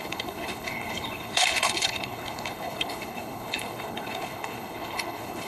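Nunchucks striking a thin toy sword held up to block: one sharp clack with a quick second hit right after it, about one and a half seconds in, then a few faint clicks.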